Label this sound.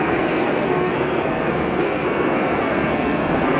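jet airliner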